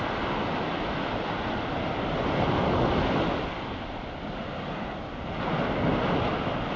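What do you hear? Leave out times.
Surf washing onto the beach.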